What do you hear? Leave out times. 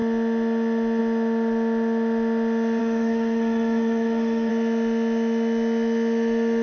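Electric starter motor running flat out on a PWM controller at about 14,000 rpm.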